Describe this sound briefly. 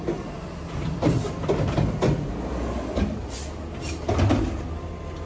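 Mack LEU garbage truck's diesel engine running steadily, with repeated irregular metal clanks, knocks and rattles from the Curotto-Can front-loader attachment and its arms.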